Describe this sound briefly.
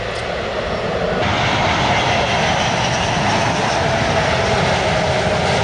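Airbus A380's four jet engines on landing approach.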